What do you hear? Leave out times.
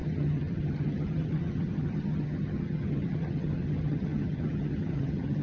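Steady cabin noise of a Boeing 787 in flight, heard from a window seat beside the engine.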